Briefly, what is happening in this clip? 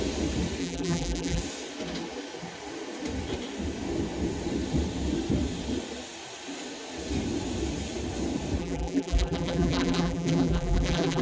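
Vintage tram running on its track.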